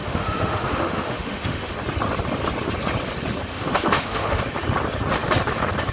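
Passenger train running along the track, heard from alongside the moving coach: a steady rolling rumble of wheels on rails, with a few sharp clacks about three and a half to five and a half seconds in as the wheels cross rail joints.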